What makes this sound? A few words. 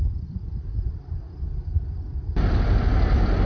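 traffic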